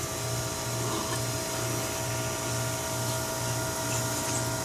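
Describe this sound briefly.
A steady low mechanical hum with a few faint steady tones above it, unchanging throughout.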